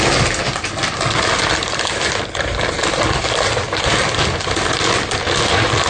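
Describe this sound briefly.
Packaging crinkling and rustling as a cardboard box is unpacked by hand, in spells with a few short pauses.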